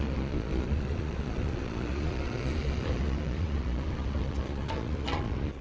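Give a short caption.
Flatbed tow truck's engine running with a steady low rumble while a car is winched up onto the tilted bed, with a few short metallic clicks.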